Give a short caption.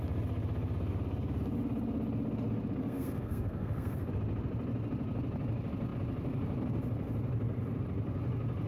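A vehicle's engine runs steadily and is heard from on board, with a continuous low rumble of engine and road noise. The engine note rises and falls a little.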